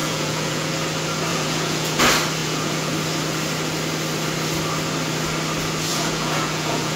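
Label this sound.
hum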